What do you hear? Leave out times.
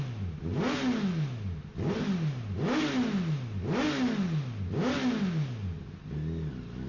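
Honda CBR1000RR Fireblade inline-four revving through a Delkevic tri-oval stainless steel slip-on exhaust.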